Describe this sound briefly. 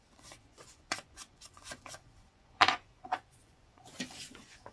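Hands working paper craft materials.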